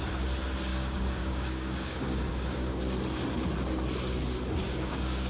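Small open boat's outboard motor running steadily at speed, with water rushing past and the hull thumping a few times as it slaps through choppy waves.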